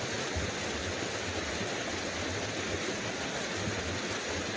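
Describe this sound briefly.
Small creek's water running steadily, a rushing hiss.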